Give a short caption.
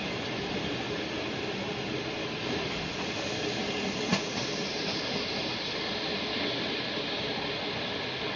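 Running noise of a moving train heard from on board: a steady rumble and clatter of wheels over the rails, with a few sharper knocks.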